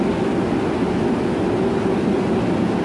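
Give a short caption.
Osaka Metro 20 series subway train standing at an underground platform, giving off a steady low hum and rumble as it idles, with no change in pitch.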